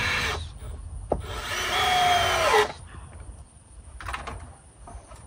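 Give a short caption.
Power drill driving screws into a wooden framing beam in three short runs, the last one longest, its motor pitch dropping as the screw seats.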